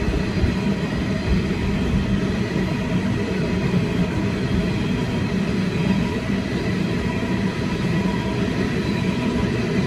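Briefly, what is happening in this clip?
Coal train's hopper wagons rolling past on the rails: a steady, continuous rumble of wheels on track with a faint steady whine over it.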